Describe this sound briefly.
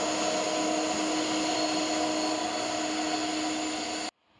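Airbus A330-300 jet engines running at taxi power as the airliner rolls close past, a loud steady whine with several held tones over a rushing noise.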